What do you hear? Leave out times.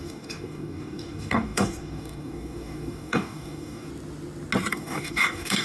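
Metal spatula clinking and scraping against a frying pan as it slides under a pancake.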